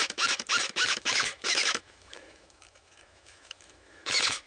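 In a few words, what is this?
airsoft gun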